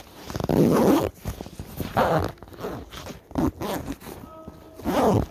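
Close rubbing and rustling at the microphone in four short bursts, about a second and a half apart: the phone handled against clothing.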